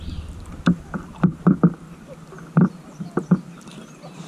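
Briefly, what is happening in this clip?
A kayak being paddled: paddle blades dipping and splashing in the water in uneven swells.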